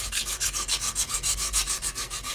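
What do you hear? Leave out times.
Copper printmaking plate being scrubbed by hand with an abrasive.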